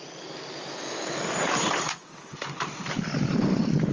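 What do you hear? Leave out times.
Electric RC trucks speeding across asphalt.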